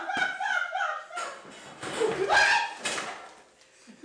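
Voices laughing and exclaiming without clear words, with a loud outburst about two seconds in.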